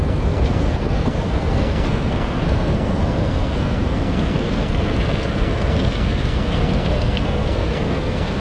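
Steady rush of wind noise on the microphone, with the rig rolling over a dirt road, while a team of sled dogs pulls it at a run.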